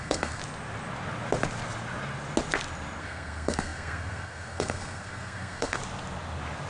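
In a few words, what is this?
footsteps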